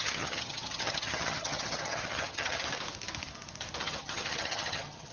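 Airsoft guns firing: rapid clicking and ticking in bursts over a steady hiss, with a few sharper cracks about once a second.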